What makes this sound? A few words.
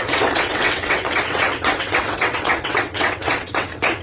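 applause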